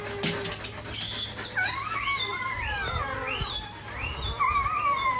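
Dog whimpering: a string of high, falling whines, several overlapping, starting about one and a half seconds in.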